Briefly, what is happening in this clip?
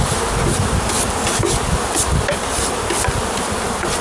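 Honeybees buzzing around an opened wooden hive, a steady hum, with scattered sharp wooden clicks and knocks as the hive boxes and frames are handled.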